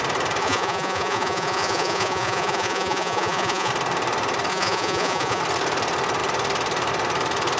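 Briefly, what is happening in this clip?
Super 8 film projector running: a steady mechanical whirring and clatter from the film transport, with no other sound.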